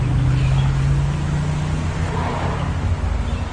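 A steady low mechanical hum, like a motor running, whose tone shifts slightly about halfway through.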